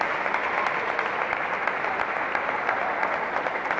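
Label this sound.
applause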